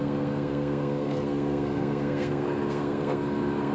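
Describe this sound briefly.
Motorboat engine running steadily under way, an even drone that holds one pitch, with the rush of water from the wake.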